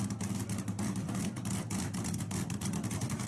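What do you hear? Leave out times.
Drag race car's engine running at a steady idle through open exhaust: a fast crackle of exhaust pulses over a steady low drone.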